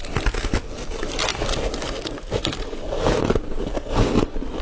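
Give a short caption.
Biting and chewing of frozen coloured shaved ice: a continuous, irregular run of crunches and crackles as pieces are bitten off and chewed.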